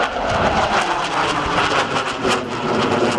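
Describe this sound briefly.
Jet noise from a Dassault Rafale's twin Snecma M88 turbofans as the fighter flies past.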